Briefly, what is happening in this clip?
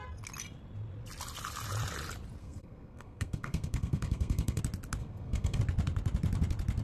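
Chalk pieces being crushed and ground with a marble pestle in a marble mortar.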